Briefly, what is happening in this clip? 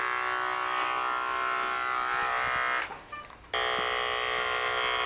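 Electric pet hair clippers running with a steady hum as they shave the fur away around a dog's hot spot. The hum breaks off and restarts abruptly a few times.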